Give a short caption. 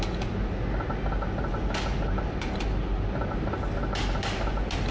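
Shining Crown video slot machine playing spin after spin: clusters of sharp clicks as the reels stop, with a faint beeping tone between them.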